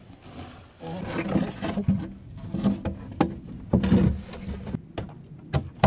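Knocks and scraping against a wooden dog kennel, mixed with low, rough grunting as a man squeezes in through its narrow opening.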